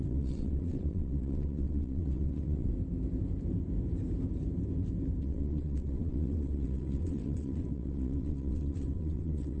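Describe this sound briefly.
Airliner jet engines heard from inside the cabin.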